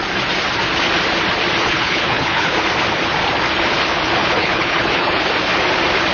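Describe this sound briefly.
Shower running: a steady spray of water pouring from a shower head.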